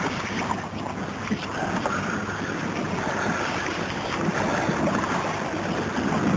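Wind buffeting the microphone over the steady wash of sea surf: a continuous rushing noise.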